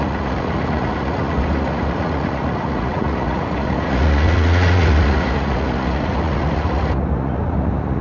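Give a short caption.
City street ambience at night: a steady hum of traffic noise.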